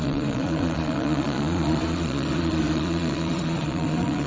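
Wheel excavator's diesel engine running steadily under load, heard from the operator's cab as the hydraulic boom and bucket swing and move soil.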